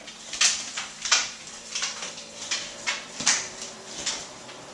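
A bulldog's claws clicking on a hardwood floor as it walks with a limp: a string of sharp, uneven taps, a few of them louder.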